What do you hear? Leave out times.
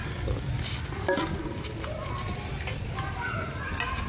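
Metal utensils tapping and clinking sharply over an iron pan as masala spice powder is knocked out onto the noodles.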